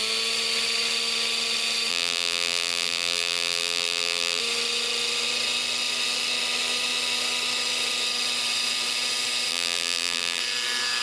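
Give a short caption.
Nitro glow engine (O.S. 55) of an Align Trex 600 radio-controlled helicopter running at high pitch with the rotor whirring, spooling up on the ground before take-off.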